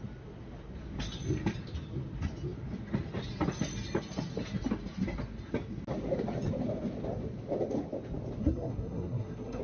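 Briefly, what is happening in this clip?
Passenger train coaches running along the track, a steady rumble with wheels clattering over rail joints, heard from beside the open coach side. Faint high wheel squeals come in briefly a couple of times.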